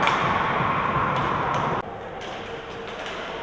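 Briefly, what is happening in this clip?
Ice hockey rink sound: sharp clacks of sticks and puck on the ice and boards over steady arena noise.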